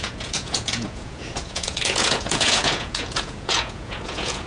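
Clear plastic packaging film crinkling and rustling as it is handled and peeled off a new tablet, with a few sharp clicks; the crinkling is loudest about two to three seconds in.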